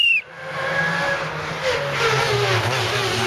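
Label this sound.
rally car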